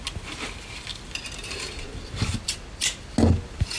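Thin bow wire being snipped to length with a cutting tool: faint handling clicks and rustles, then a few short, sharp snips near the end, the loudest about three and a half seconds in.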